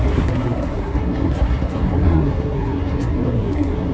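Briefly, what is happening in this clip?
Inside a Class 321 Renatus electric multiple unit's motor coach: a steady rumble of wheels on track with scattered clicks and knocks.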